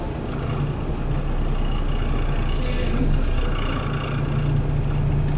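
Running noise of a city bus heard from inside while it drives along a wet street: a steady low hum with tyre noise from the wet road.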